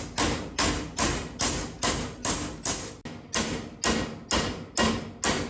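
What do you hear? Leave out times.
Hammer blows on a flat steel strip clamped in a bench vise, bending it over 90 degrees, each blow a sharp metallic knock with a short ring.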